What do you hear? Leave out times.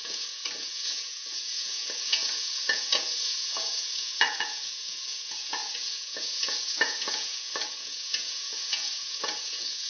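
Chopped tomato and shallots sizzling in hot oil in a metal pan while being stirred, the utensil clicking and scraping against the pan again and again.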